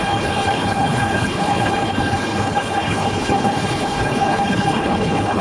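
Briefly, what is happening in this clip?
Coupled Hayate–Komachi Tohoku Shinkansen train departing. A steady high electrical whine with overtones is heard while it stands.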